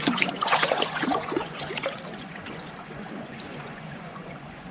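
Small splashes and trickling water as a cleaned trout is rinsed by hand in lake shallows, busiest in the first two seconds, then quieter.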